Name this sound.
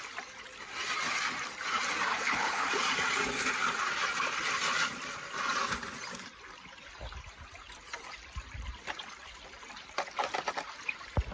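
RC car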